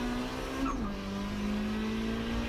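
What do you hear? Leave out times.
Turbocharged Honda Civic four-cylinder engine at full throttle, heard from inside the car, revving out toward 7,000 rpm while accelerating hard through the gears.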